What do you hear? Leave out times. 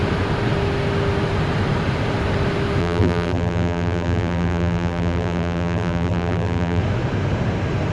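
Steady cockpit noise of an Airbus A319 on final approach in landing configuration: rushing airflow over the airframe and engines at approach power, with no change in level.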